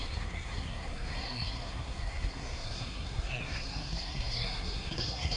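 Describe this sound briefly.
Birds chirping and calling in quick high notes, over a steady low outdoor rumble.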